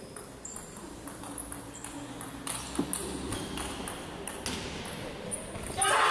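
Table tennis rally: a celluloid or plastic ball clicking off bats and the table in a quick, uneven series of sharp pings that come faster from about halfway through.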